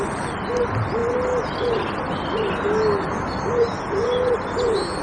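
A pigeon cooing: a run of short, soft, low coos, about two a second, with faint small-bird chirps behind.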